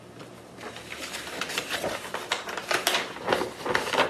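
Sheets of printer paper being handled and shuffled, rustling and crackling in quick irregular bursts from about half a second in.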